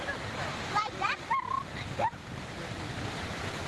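Sea waves breaking and washing over a rocky shore: a steady rush of surf. In the first half, a few short, high calls rise and bend in pitch over it.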